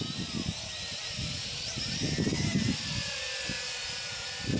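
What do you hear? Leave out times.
WLtoys V353 quadcopter's electric motors and propellers whining in flight, the pitch rising and falling as the throttle changes, with wind gusting on the microphone.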